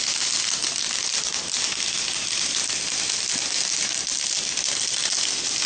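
Clear adhesive Mylar hotfix transfer film being peeled slowly off rhinestones and fabric: a continuous fine crinkling and crackling of thin plastic coming unstuck.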